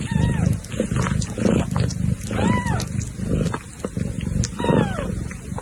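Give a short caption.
Mother cat purring with a low, rhythmic pulse.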